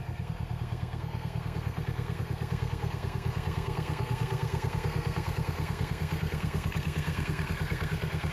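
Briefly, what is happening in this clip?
Kawasaki Z650RS's 649 cc parallel-twin engine idling steadily.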